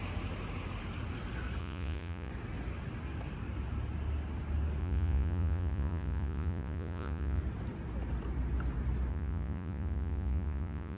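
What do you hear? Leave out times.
City street traffic: a steady hum of passing vehicles.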